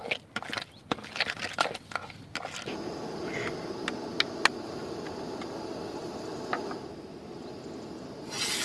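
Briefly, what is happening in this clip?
Hands squeezing and mixing masa dough in a plastic bowl, with irregular crunching and squishing.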